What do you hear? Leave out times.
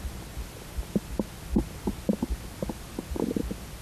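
A human belly gurgling while it digests a meal: a scatter of small, irregular pops and clicks.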